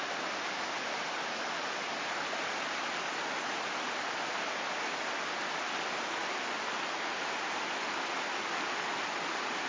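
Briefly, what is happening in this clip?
Mountain stream rushing down small cascades over boulders: a steady, loud rush and splash of white water.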